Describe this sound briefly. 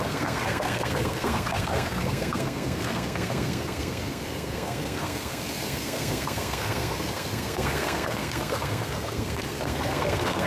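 Small lake waves lapping and splashing against rocks at the shoreline in irregular surges.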